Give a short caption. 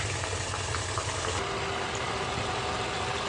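Samosas frying in a pan of hot oil.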